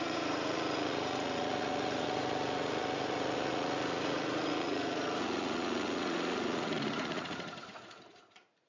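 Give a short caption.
MC2700 portable gasoline generator running steadily under load from an electric fan heater.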